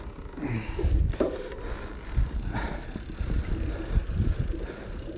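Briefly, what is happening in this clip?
Electric mountain bike riding down a muddy forest trail: tyres rolling over mud and leaves, with uneven rumble and a few sharp knocks as the bike hits bumps.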